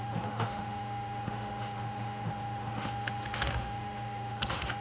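A few scattered light clicks of a computer mouse and keyboard, over a steady electrical hum with a thin high whine.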